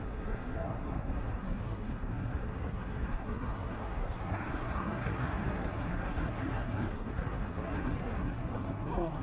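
Honda NS250R two-stroke V-twin engine running under load, its pitch rising about halfway through as the bike accelerates, heard through heavy wind noise on the microphone.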